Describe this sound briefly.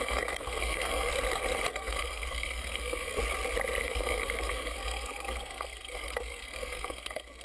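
Mountain bike riding over a dirt singletrack, heard from a handlebar-mounted GoPro: steady wind rush and low rumble with scattered clicks and knocks from the trail.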